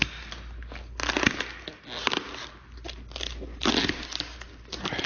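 Clear plastic wrapping crinkling and tearing as it is pulled and peeled off a cardboard box by hand, in several uneven bursts with the loudest around the middle and near the end.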